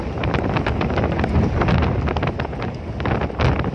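Wind buffeting the microphone, over irregular splashing of shallow water and short handling clicks and rustles.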